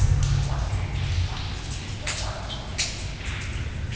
Valenciennes, France - Sewers soundscape
Sounds of the manholes, into the Valenciennes sewers. The traffic circle makes some redundant impacts.